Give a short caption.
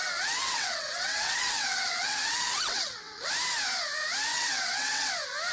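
FPV quadcopter's electric motors and propellers whining, the pitch rising and falling constantly with the throttle.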